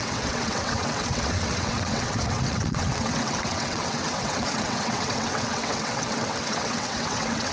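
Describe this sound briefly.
Steady rushing and trickling of water flowing in a small muddy irrigation ditch, with irregular low rumbles and a couple of brief soft knocks.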